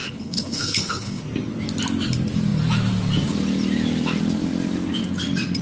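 River snails grilling in their shells over charcoal, their juices and the spooned-in chili sauce sizzling with small squeaks, pops and clicks. A low hum swells in the middle and fades toward the end.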